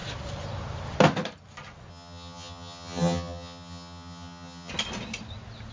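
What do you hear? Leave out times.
Metal tools and parts being handled, giving a string of irregular clinks and knocks.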